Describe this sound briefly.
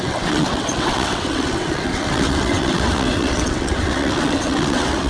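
Freight train of enclosed autorack cars rolling past close by, a steady rumble of steel wheels on rail with repeated clicks and clacks as the trucks cross rail joints.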